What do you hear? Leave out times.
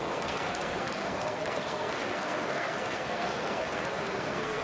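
Crowd murmur in a large hall: many voices talking at once, steady, with no single voice standing out.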